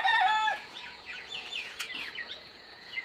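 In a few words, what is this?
rooster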